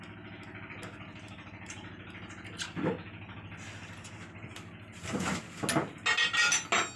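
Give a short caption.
Metal-on-metal clinks and knocks of a socket wrench and loose steel parts on an Isuzu diesel cylinder head: single clicks here and there.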